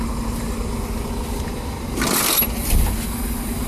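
An engine idling with a steady low hum, broken a little past two seconds in by a short metallic clatter and, about half a second later, a dull thump.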